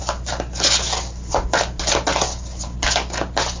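A deck of oracle cards being shuffled by hand: a quick, irregular run of soft card clicks and slaps.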